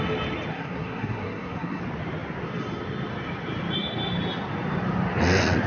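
City road traffic heard from a moving vehicle: a steady rumble of engines and tyres. A high-pitched squeal fades out about half a second in, and a short loud rush of noise comes just before the end.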